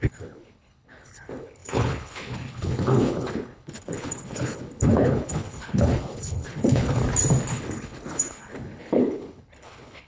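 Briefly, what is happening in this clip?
Cairn Terrier puppy playing with a plastic ball on a hardwood floor: irregular knocks and clatter of the ball and the dog's paws and claws on the boards, with short dog vocal sounds now and then.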